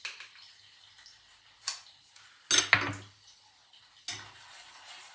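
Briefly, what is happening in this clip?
Spoon and cookware clinking and knocking while cooking at the stove.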